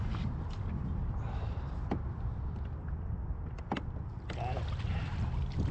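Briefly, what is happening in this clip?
Wind buffeting the microphone in a steady low rumble, with a few brief knocks over it.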